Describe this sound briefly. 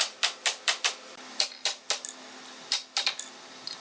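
A hammer knocking the joints of a hardwood bed panel held in steel bar clamps.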